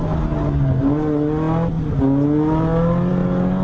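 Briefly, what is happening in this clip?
Car engine revving hard, heard from inside the cabin while the car drifts. The revs rise and fall again and again with the throttle.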